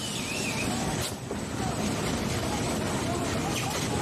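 Carton folder gluer running: a steady, continuous mechanical noise, with two brief sharp sounds, about a second in and near the end.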